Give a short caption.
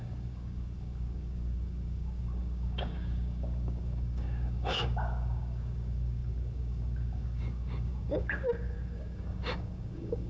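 A low steady rumble with scattered sharp knocks and clinks, several of them ringing briefly like metal striking stone.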